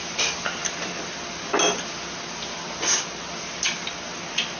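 Tableware being handled during a meal: a few separate clinks and knocks of utensils against dishes, the loudest about two seconds in, over a faint steady hiss.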